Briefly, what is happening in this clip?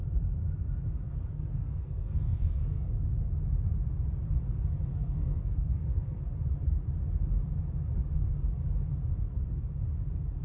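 Steady low rumble of a car driving on a wet, slushy road, heard from inside the cabin: tyre and road noise, with a few faint ticks.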